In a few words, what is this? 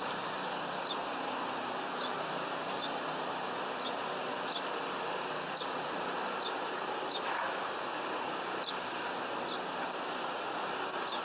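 songbird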